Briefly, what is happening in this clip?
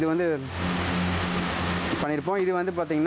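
A man speaks briefly.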